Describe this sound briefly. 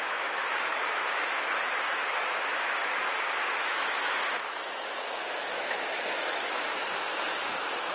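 Fast, shallow river rushing over boulders and small rapids.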